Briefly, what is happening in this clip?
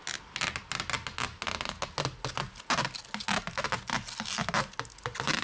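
Protective plastic film being peeled off the face of a new number plate.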